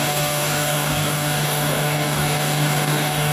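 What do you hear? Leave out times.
Engine-driven wood crusher running steadily with a low hum.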